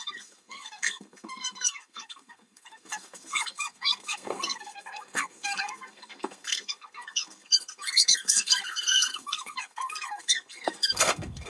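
Young children squealing and laughing in play: many short high-pitched squeals that rise and fall, with no clear words.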